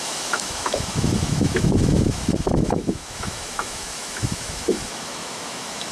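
Wind gusting across the microphone: a rumbling, uneven rush for about two seconds in the middle, with a few faint scattered clicks around it.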